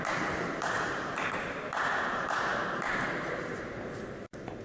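Table tennis ball bounced repeatedly: about six sharp, ringing taps at roughly two a second, fading and stopping about three seconds in.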